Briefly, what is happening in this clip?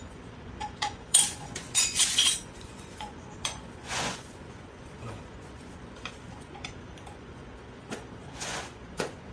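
Metal hand tools clinking and clattering as a wrench on a long extension bar is worked at the bolts in the alternator end of a dismantled gasoline generator.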